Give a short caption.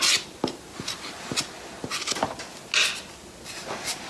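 A wooden spoon and a plastic scraper scrape and knock against a large plastic mixing bowl as thick bread dough is stirred, giving irregular taps and clunks.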